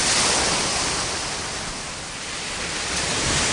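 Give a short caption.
Sea waves breaking and washing in.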